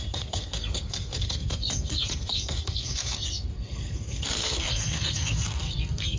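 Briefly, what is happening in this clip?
Flour being sifted through a fine stainless-steel mesh sieve into a plastic bowl: a quiet, rapid patter of the sieve being shaken. A few louder, brief rustles break in.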